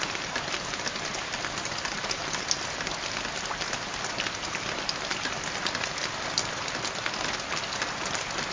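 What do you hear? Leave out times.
Steady rain, an even hiss spattered with many sharp drop ticks.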